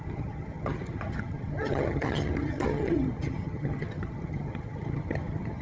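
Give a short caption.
Tennis balls struck and bouncing on a hard court.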